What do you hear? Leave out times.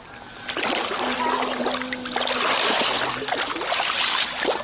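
A person wading through a shallow river, legs sloshing and splashing the water in bursts of strides.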